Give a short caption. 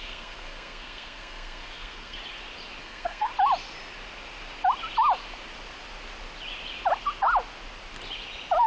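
Eastern wild turkey gobbler gobbling over and over.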